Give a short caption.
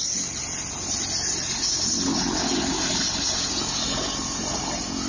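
Agusta A109 twin-turbine helicopter running on the ground: a steady rushing noise from its turbines and rotor, with a high hiss on top and no change in level.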